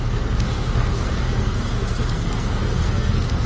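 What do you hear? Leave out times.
Heavy rain falling steadily on pavement and leaves, an even hiss with a steady low rumble underneath.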